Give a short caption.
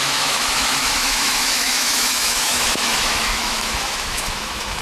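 Rain on a city street: a steady hiss with scattered light drip ticks.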